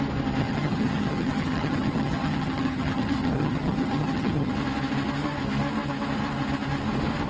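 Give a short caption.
Helimax Form 500 quadcopter's electric motors and propellers running steadily in flight, heard from a camera on the airframe.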